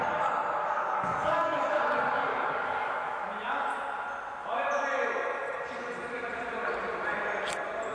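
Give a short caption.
Indoor futsal being played in an echoing sports hall: players shouting to each other over repeated ball kicks and bounces on the hard court floor.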